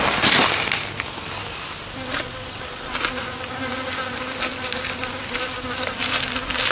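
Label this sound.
insect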